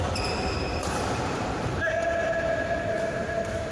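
Badminton doubles rally on an indoor court: a few sharp racket-on-shuttlecock hits in the first second with a brief high squeak among them. A steady held tone comes in about two seconds in.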